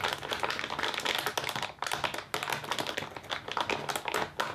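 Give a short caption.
Clear plastic wrapper around a pack of crepe paper crinkling as it is squeezed, turned and pulled open by hand.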